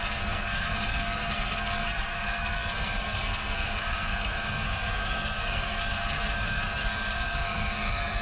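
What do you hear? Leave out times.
Outboard motor of a speedboat running at a steady high speed, its pitch holding level, with water and wind rushing past the hull.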